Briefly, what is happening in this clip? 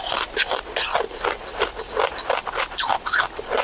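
Shaved ice being bitten and chewed, a dense run of crisp crunches with short pauses, with a metal spoon scraping through the ice in a glass bowl.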